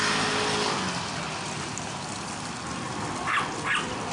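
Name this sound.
engine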